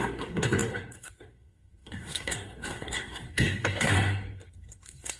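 Brown paper pattern pieces rustling and scraping on a table as they are handled, in three short spells, with a louder crackle about three and a half seconds in and a few small clicks after it. Scissors are among the things handled.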